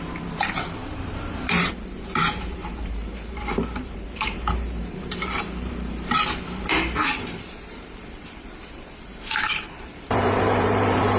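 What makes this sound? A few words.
masher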